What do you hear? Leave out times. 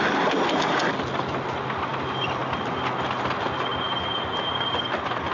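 Miniature railway train running on its track, its wheels clattering over the rails. A thin, high wheel squeal comes and goes in the latter half.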